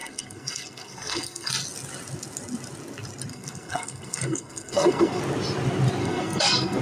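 Egg-dipped bread slice frying in oil in a pan, a faint sizzle with a few light taps of a spoon. There is a short sharp click near the end.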